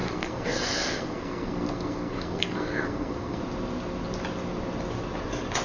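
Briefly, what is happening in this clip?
Close-miked eating: quiet chewing and squishy mouth sounds, likely from the seafood-boil potato.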